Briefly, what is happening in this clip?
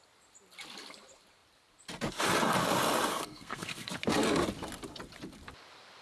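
A canoe hull scraping and grinding over rocks as it is run ashore.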